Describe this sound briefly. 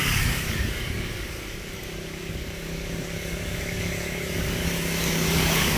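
A motor vehicle engine running steadily.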